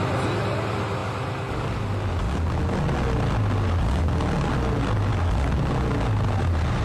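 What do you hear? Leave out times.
Soviet tank V12 diesel engine of a giant custom motorcycle running.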